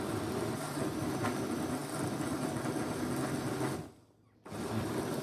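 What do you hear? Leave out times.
Electric blender running in pulses, blending vegetables, fruit and molasses into a sauce.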